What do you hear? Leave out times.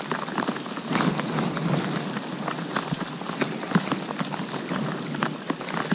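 Rain pattering on the lake and on the plastic kayak hull: a dense, steady patter of small drop ticks.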